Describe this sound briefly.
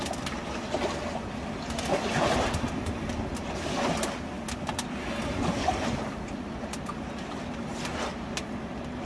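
Small stick campfire burning, with a few loud, sharp cracks standing out over a steady low rush of river water.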